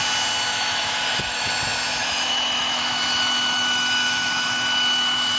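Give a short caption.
Radio-controlled MD900 scale model helicopter running and hovering: a steady high-pitched drive whine over the rush of the rotor blades.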